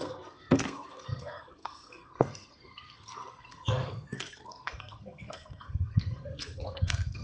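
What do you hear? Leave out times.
Close-up wet eating sounds: fingers picking through fish and rice in coconut-milk curry, with chewing, lip smacks and many small sticky clicks.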